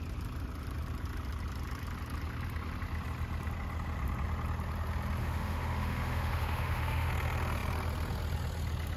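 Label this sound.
tractor engine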